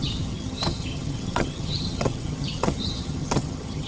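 A series of sharp clicks, about one every two-thirds of a second and spacing out slightly near the end, with faint high chirps behind them.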